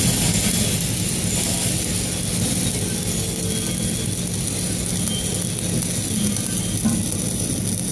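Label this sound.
welding arc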